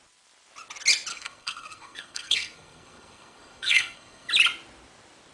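Pet budgerigar chirping: about five short, high calls spaced a second or so apart.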